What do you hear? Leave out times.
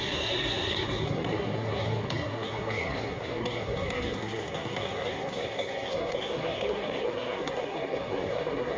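Garden-scale model trains running on outdoor track.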